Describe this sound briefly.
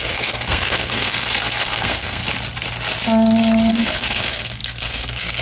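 Crinkle-cut paper filler and packaging rustling and crinkling as a wrapped item is lifted out of a cardboard box.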